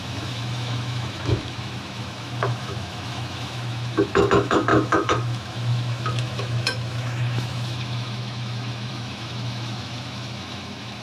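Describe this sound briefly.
Peperonata, sweet peppers, sizzling as they cook in a pan.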